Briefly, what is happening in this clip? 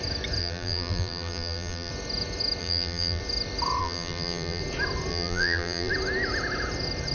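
Night chorus at a waterhole: insects trilling in a fast, steady pulse.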